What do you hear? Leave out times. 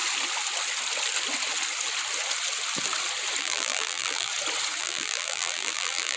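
Small, shallow stream flowing steadily over rocks: an even, unbroken sound of running water, mostly high and hissy.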